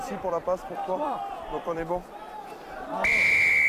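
Rugby referee's whistle blown in one long steady blast from about three seconds in, cut off suddenly at the end, as he signals the try awarded. Before it, men's voices on the pitch.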